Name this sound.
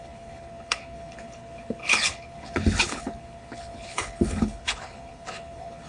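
kitten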